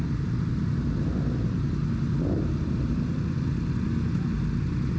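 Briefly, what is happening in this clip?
Several motorcycle engines idling together in a steady, even drone.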